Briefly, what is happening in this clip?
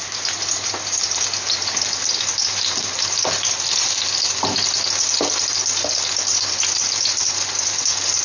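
Batter-dipped slices of beefsteak fungus (liver mushroom) sizzling and crackling steadily in hot vegetable oil in a frying pan, with occasional sharp clicks throughout.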